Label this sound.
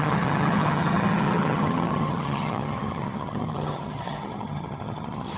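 dump truck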